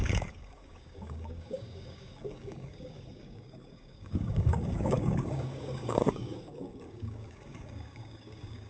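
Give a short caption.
Scuba diver's exhaled breath bubbling out of the regulator underwater.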